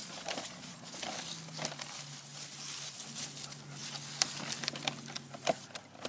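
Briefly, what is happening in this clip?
A dog mouthing and shoving a bucket across grass and dry leaves: scattered faint knocks, scrapes and crinkles.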